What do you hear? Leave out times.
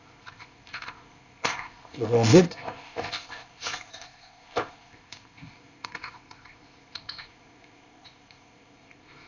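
Scattered light clicks and taps of a circuit board and a small metal push-button switch being handled.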